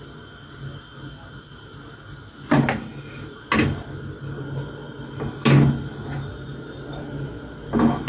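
A few short knocks and clinks of a frying pan on the gas stove's grate and a metal ladle against the batter bowl while crepe batter is spread in the pan, the loudest about five and a half seconds in, over a low steady hum.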